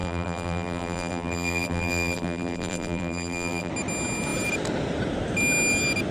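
Metal detector sounding a steady high-pitched target tone five times, in short and longer beeps, while it is swept over a buried coin, a 5-cent piece.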